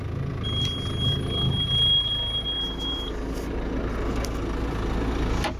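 Tractor engine running steadily, heard from inside the cab, with a high steady warning beep held for about two and a half seconds from about half a second in and a few light knocks of the camera being handled. The sound cuts off suddenly near the end.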